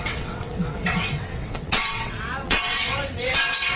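Three sharp clattering knocks about a second apart: a dirty, clogged plastic-framed cabin air filter from a Maruti Suzuki Swift is struck against a concrete floor to shake the dust and debris out of it.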